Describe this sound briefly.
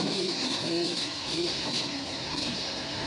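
Several dirt bike engines at the starting gate revving over and over, their pitches rising and falling and overlapping, with frequent sharp cracks among them.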